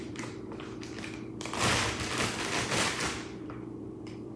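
Hands pinching and rolling a small lump of soft clay, with faint light taps and rustles, then a louder stretch of rubbing about one and a half seconds in, lasting a second and a half. A steady low hum runs underneath.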